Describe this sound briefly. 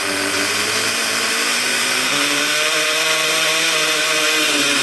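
Cox .020 model glow engine running with a steady buzzing drone.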